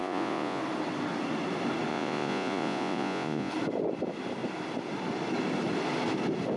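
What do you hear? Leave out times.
Locomotive-hauled regional train of double-deck coaches rolling past a station platform.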